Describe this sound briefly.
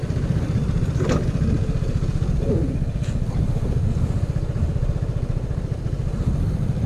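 Vespa Sprint scooter's single-cylinder engine running steadily.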